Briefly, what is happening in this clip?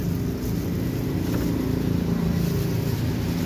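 A steady low hum of a running motor, constant in pitch throughout.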